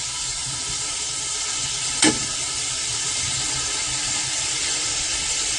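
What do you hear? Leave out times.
Potato pieces sizzling as they fry in a pan of oil over a wood fire, the sizzle growing slowly louder. A handful of sharp clicks break in.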